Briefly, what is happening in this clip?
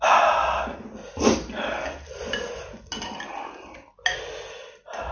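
Close-up eating sounds: a metal spoon clinking and scraping in a ceramic bowl of noodle soup, with slurps from the spoon and noisy, irregular mouth sounds in between.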